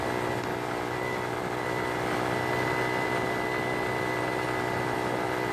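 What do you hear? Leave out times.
Bullit Hero 125 motorcycle's single-cylinder engine running steadily while riding along at cruising speed.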